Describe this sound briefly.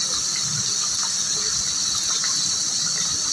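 Mashed-potato cakes deep-frying in hot oil in a pan: a steady sizzling hiss with scattered small pops and clicks.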